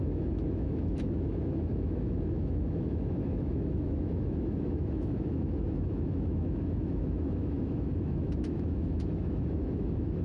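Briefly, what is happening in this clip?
Steady low cabin noise of an airliner descending to land: jet engine and airflow noise heard from inside the cabin.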